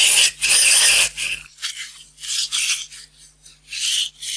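Renault 4L brake proportioning valve being scraped and scrubbed clean by hand with a small tool, a run of rasping strokes that are dense for the first second and a half, then shorter and more spaced out.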